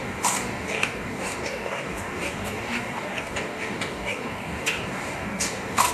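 Crunchy bites and chewing of raw cucumber close to the microphone, with sharp crisp crunches a couple of times early on and a loud pair near the end.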